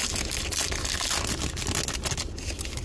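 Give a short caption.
Shiny plastic trading-card pack wrapper being torn open and crinkled.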